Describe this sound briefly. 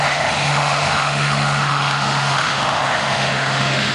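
Propeller aircraft engine running on the ground.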